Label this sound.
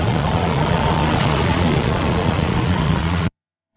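ambient noise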